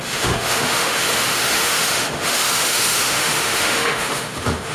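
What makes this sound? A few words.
plastic rustling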